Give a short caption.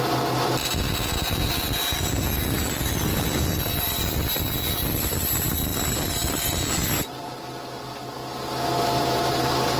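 Benchtop band saw running, its blade ripping a thin wooden board in two passes.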